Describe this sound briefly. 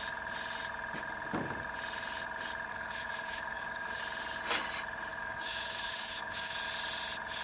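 Airbrush spraying paint in repeated on-off bursts of hiss, mostly short.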